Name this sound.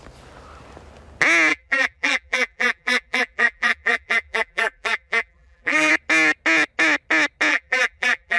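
duck call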